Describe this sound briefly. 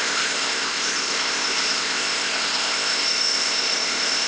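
A few light metallic clicks.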